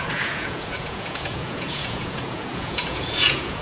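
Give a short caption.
Serrated bread knife sawing through a chocolate sponge cake, slicing it into two layers: faint, irregular rasping strokes.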